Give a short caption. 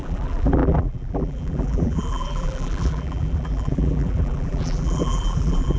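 Strong wind buffeting the microphone with a heavy, gusting rumble.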